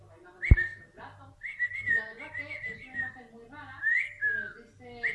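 Wire-haired dachshund whining in high, wavering tones: one long whine, then shorter rising-and-falling whines. There is a single sharp knock about a second in.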